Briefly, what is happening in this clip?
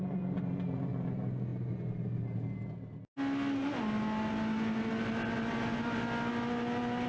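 Honda Civic Type R (EP3) race car's four-cylinder K20 engine heard from inside the cabin, held at high revs with its pitch climbing slowly and dipping briefly a few times at gear changes or lifts.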